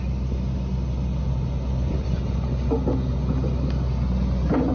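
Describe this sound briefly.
Diesel dump truck engines running steadily while a tipped bed unloads soil and rock, with scattered knocks of rocks tumbling out.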